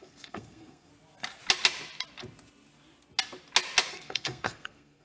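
A few sharp metal clicks and knocks as a Bridgeport spindle pulley hub is worked out of its pulley in an arbor press, with parts shifting against the steel support blocks. They come in a cluster about one and a half seconds in, another about three and a half seconds in, and once near the end.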